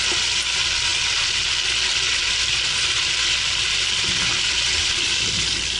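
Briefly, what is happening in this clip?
Cumin seeds and whole black pepper sizzling steadily in hot oil and butter, tempering in the pot as a wooden spoon stirs them.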